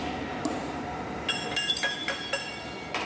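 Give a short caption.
Steel railway bogie parts being struck and knocked together.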